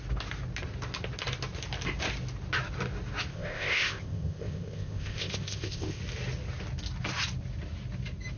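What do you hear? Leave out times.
Handling of a vinyl LP package: the plastic outer sleeve crinkling, the cardboard jacket scraping and sliding on a table, and the record's inner sleeve rustling as it is drawn out, in irregular bursts over a steady low hum.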